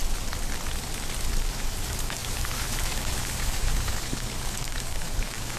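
Falling snow ticking on leaves and branches, many small scattered ticks over a steady haze, with a steady low rumble underneath.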